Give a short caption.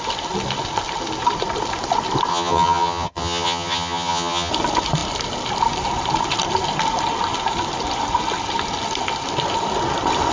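Underwater sound of a scuba dive: a steady hiss with scattered crackling clicks.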